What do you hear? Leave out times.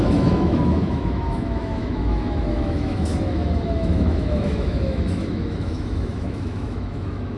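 London Underground S8 Stock train heard from inside the carriage while running in tunnel.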